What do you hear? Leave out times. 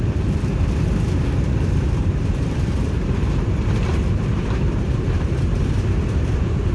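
Cabin noise of an Embraer E190-E2 airliner rolling along the runway after landing: a loud, steady low rumble of engines and wheels.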